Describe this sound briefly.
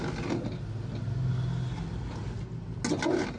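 A steel ladle scraping and clattering against an aluminium cooker pot as chicken curry is stirred, in four short bursts.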